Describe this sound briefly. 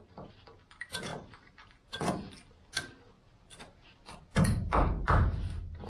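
Hand-held cold chisel picking and scraping at seam sealer in a rusted sheet-metal seam of a VW T2 bus: scattered metal clicks and short scrapes.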